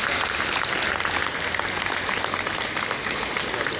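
Audience applauding: many hands clapping in a dense patter of sharp claps, thinning a little toward the end.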